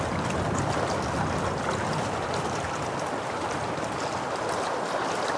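Steady rush of fast-flowing river current over rocks, an even wash of water noise.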